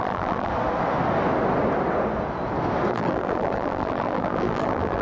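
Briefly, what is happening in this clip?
Motorway traffic.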